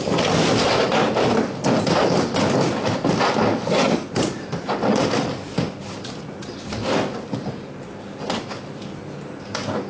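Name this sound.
wire mesh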